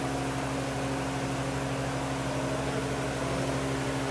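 Steady low mechanical hum from a running machine, with a slight even pulse.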